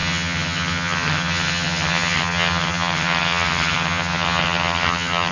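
A Lockheed C-130H Hercules's four Allison T56 turboprop engines run as it rolls down the runway. It is a loud, steady propeller drone with a deep hum beneath, and the rushing part swells a little in the middle.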